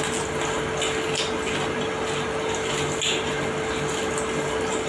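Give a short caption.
Wet eating sounds of rice, curry and dal eaten by hand.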